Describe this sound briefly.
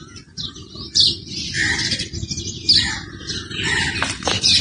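Young cockatiel calling: short high chirps mixed with longer hissy, raspy calls, coming irregularly, over a low steady hum.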